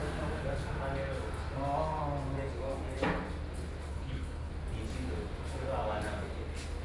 清水祖師廟 Zushi Temple, Sanxia Dist. - Walking in the temple
Walking through the different floors of the temple
Binaural recordings
Sony PCM D50 + Soundman OKM II
Sanxia District, New Taipei City, Taiwan, 8 July 2012, ~07:00